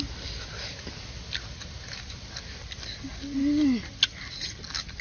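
Crunchy chewing and small clicks of someone eating stir-fried water spinach, with a short hummed 'mm' just after the start and a louder, longer rising-then-falling 'mmm' about three and a half seconds in.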